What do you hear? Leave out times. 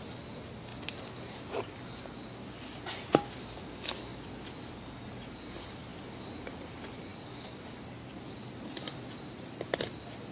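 Knife blade whittling a dry wooden stick into a feather stick: short, irregular scraping cuts and clicks.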